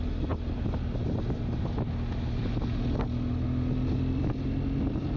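BMW R1200GS boxer-twin engine running at a steady cruising speed, with wind rushing over the microphone. The engine note eases slightly near the end.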